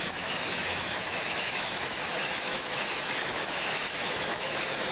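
S-gauge American Models Amtrak passenger train rolling past on the layout track, a steady noise of model wheels running on the rails.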